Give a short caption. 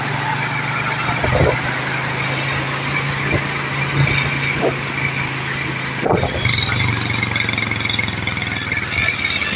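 Road traffic heard from a moving vehicle: a steady engine hum and road noise, with a few brief knocks.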